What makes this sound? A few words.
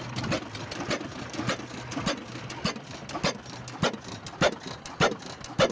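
stationary engine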